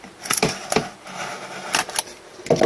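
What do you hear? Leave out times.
Gloved hands handling trading cards and hard clear plastic card holders: scattered rustling, scraping and light clicks of card and plastic.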